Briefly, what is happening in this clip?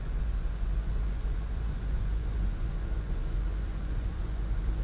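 Steady low rumble of a car's engine and tyres on a wet, slushy road, heard inside the moving car's cabin.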